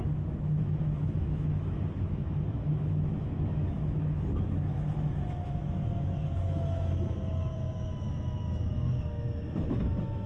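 JR West 225-5000 series electric train running, heard inside the car: a steady low rumble of wheels and motors. About halfway through, a whine of several tones sets in from the traction motors and inverter and falls slowly in pitch as the train slows for the next station. There is a brief knock near the end.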